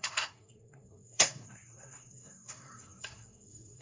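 A few sharp clicks and knocks of a stove being turned on, the loudest about one and a half seconds in, over a steady high-pitched whine.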